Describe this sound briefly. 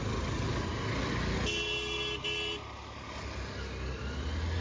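Motorcycle engine running under steady road and wind noise, with a vehicle horn sounding.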